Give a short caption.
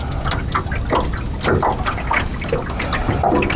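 Water lapping and dripping around a small boat, in irregular small slaps and splashes.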